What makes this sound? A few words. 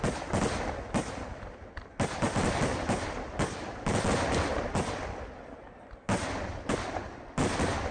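fireworks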